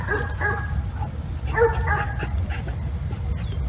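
A dog whining softly: a few short, high whines near the start and again about two seconds in, over a faint low rumble.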